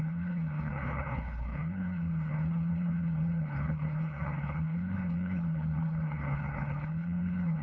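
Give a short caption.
Husqvarna TE 250 enduro motorcycle engine running under a rider, its pitch rising and falling again and again with the throttle.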